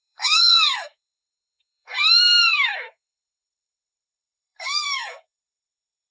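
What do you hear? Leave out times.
A newborn kitten, a day old, meowing over and over to call its mother.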